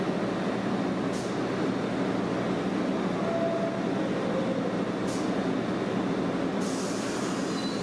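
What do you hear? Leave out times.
R62A subway train on the IRT Lexington Avenue Line pulling out of the station and running along the track: a steady loud rumble of motors and steel wheels on rail.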